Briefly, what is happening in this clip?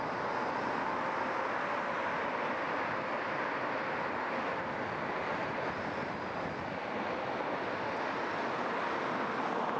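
Steady tyre and road noise of a car driving along a multi-lane city road, picked up by a microphone mounted on the car, with the sound of surrounding traffic.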